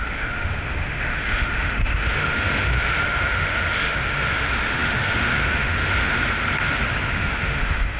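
Wind rushing steadily over the microphone of a speedrider's action camera as it moves fast over the snow, with a sharp knock about one and a half seconds in.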